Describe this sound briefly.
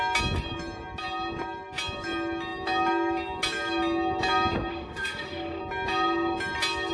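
Three small bronze church bells swinging in an open bell-gable, ringing together in a continuous peal.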